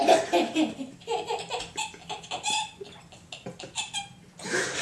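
Toddler laughing hard in choppy bursts, loudest in the first second and fading off, with a breathy gasp near the end.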